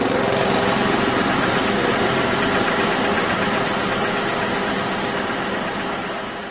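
Engine of an RC Goldberg Ultimate aerobatic model biplane running steadily, fading out near the end.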